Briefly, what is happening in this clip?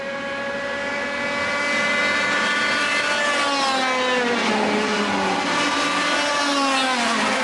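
Several 125cc Parilla Leopard two-stroke kart engines running on track, their pitch rising and falling as the karts accelerate and slow past.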